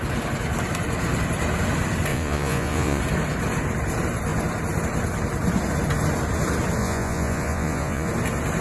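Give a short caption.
Engine-driven concrete mixer running steadily as its drum is tipped to pour concrete into a wheelbarrow.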